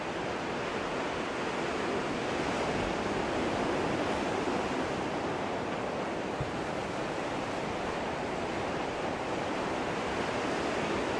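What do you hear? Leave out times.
Ocean surf: waves washing in continuously as a steady rushing that swells and eases slowly.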